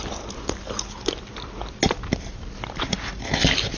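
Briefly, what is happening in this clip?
Close-miked chewing of an ice cream dessert with crunchy dark pieces, with frequent short, sharp crunches and mouth clicks.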